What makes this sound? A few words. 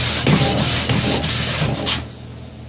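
rag rubbing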